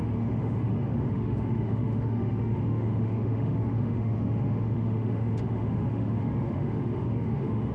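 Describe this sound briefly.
Steady cabin drone of a passenger jet in flight: engine and airflow noise with a strong low hum, heard from inside the cabin.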